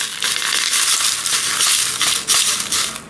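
Steel shot tumbling media and coins pouring out of a rock tumbler barrel into a plastic strainer with the soapy wash water: a dense metallic rattle of many small clicks that eases off about two and a half seconds in.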